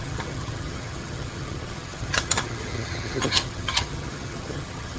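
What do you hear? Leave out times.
About eight sharp, isolated clicks from operating a computer, several in quick pairs, over a faint steady low hum.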